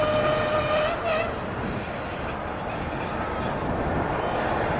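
ChME3 diesel-electric locomotive sounding its horn: one blast of about a second, then a short second blast. The train runs on steadily and grows gradually louder as it approaches.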